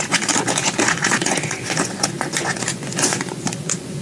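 Foil booster-pack wrapper crinkling as it is torn open and the cards are drawn out: a quick run of small crackles that thins out near the end.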